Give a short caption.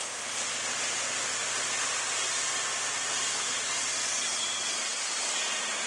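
Chevrolet 4x4 truck's engine running steadily as the truck drives slowly along a muddy trail, a steady low hum under a noisy wash of sound.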